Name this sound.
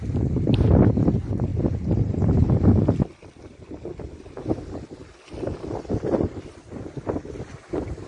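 wind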